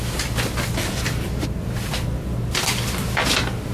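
Steady low hum of a submarine interior, with faint handling rustles and a couple of short clicks or rustles near the end.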